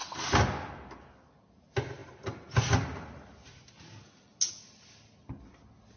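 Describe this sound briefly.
A string of sharp wooden knocks and clacks from a laminated cabinet door being swung and shut on its freshly screwed concealed hinges.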